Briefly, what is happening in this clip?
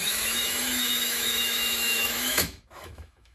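Craftsman 19.2-volt cordless drill drilling out the spot welds that hold a NiCad cell's top terminal. The motor runs, stops briefly.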